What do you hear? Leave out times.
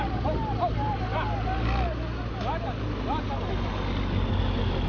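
A tractor engine idling steadily under crowd voices.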